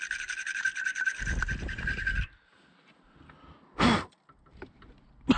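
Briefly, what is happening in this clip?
Wire brush of a battery terminal cleaner twisted inside a battery cable clamp, scouring the corrosion off.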